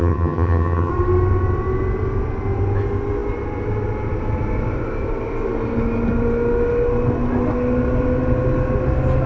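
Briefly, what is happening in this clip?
Seibu 2000 series electric train heard from on board, accelerating.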